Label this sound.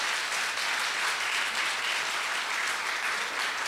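applause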